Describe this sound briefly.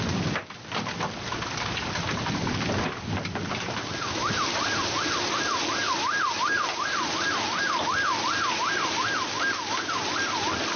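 Heavy rain and hail pouring down hard in a thunderstorm, with thunder rumbling.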